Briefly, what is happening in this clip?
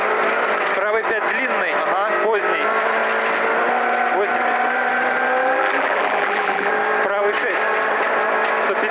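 VAZ 2108 rally car's four-cylinder engine at full stage pace, heard from inside the cabin. It revs hard up through the gears, its pitch climbing and dropping back at each shift and on lifts for corners, with gravel and tyre noise underneath.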